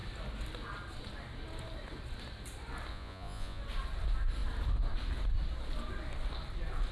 Jinsha Township, Kinmen County - Walking in the alley
Walking in the alley, Traffic Sound, Small towns
福建省, Mainland - Taiwan Border, 3 November